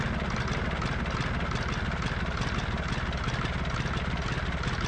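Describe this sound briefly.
International Harvester 533 tractor's three-cylinder IH D155 diesel engine running steadily at a fast idle, with an even rhythmic knock of its firing strokes.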